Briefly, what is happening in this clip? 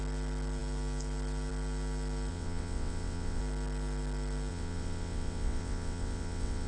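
Steady electrical mains hum: a low, unchanging buzz with many evenly spaced higher overtones over a faint hiss.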